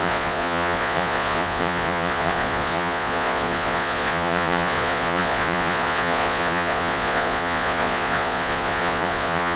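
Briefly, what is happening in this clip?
Steady rain falling.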